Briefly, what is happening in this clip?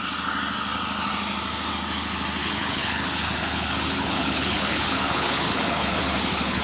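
XPT diesel power car passing.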